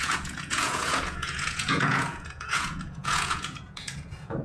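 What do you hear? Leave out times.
A foil-lined plastic snack packet being snipped open with scissors and pulled apart by hand: a run of irregular crinkles and crackles.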